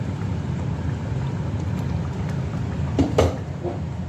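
Tomato sauce simmering in an uncovered steel pot, a steady bubbling, with one short clink about three and a half seconds in.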